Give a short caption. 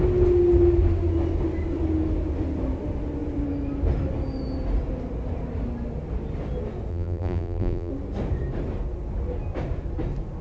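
Inside a Tobu 10030 series field-chopper electric motor car as it slows.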